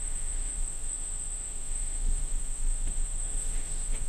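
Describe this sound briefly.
Insects droning steadily in a high, unbroken band, with a low rumble and a few faint ticks underneath.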